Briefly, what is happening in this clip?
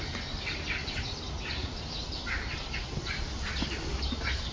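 Small birds chirping in short, scattered calls throughout, over a low steady rumble.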